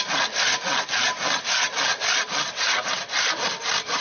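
Large Silky Katanaboy 500 folding pull saw cutting through a thick tree trunk in quick, even strokes, about three to four a second. Each push and pull of the coarse teeth gives a separate rasp.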